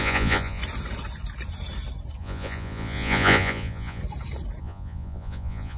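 Paper fast-food bag rustling and crinkling as a sauce cup is pulled out of it, loudest in the first second, then only faint handling noise over a steady low rumble in the car cabin.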